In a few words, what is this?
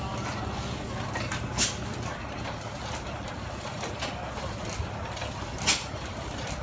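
stationary engine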